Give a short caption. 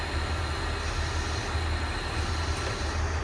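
KiHa 40 series diesel railcar train pulling into the platform and braking to a stop, its diesel engines giving a steady low rumble.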